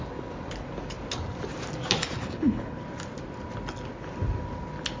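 Soft eating sounds: scattered wet mouth clicks and chewing of shrimp nachos, with a faint steady tone underneath.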